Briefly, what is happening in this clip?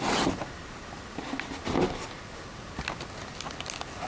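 Handling noise from a white cardboard storage box being opened and the plastic-sleeved booster packs inside being moved: scattered light rustles and clicks.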